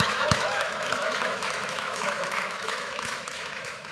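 A lecture-hall audience laughing and clapping, loudest at the start and dying away.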